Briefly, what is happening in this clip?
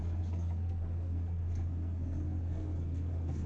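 Massey Ferguson 8210 tractor engine running steadily under load while pulling a disc harrow, heard from inside the cab as a loud low hum with light scattered clicks and rattles.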